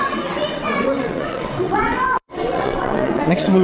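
Several people talking at once in a busy hall, speech and chatter overlapping. About two and a half seconds in, the sound cuts out for a moment and then resumes.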